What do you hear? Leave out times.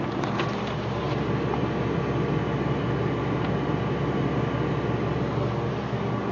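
Large mining machine's diesel engine running steadily, a constant hum heard from inside the operator's cab.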